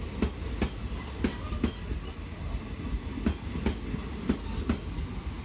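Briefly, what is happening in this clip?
Indian Railways passenger coaches rolling past on an arriving train: a steady low rumble with a rhythmic clicking of the wheels over the rail joints, and a faint high squeal at times.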